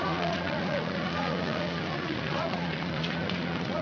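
Many overlapping voices, none of them clear, over a steady noisy background with a low hum and light crackle.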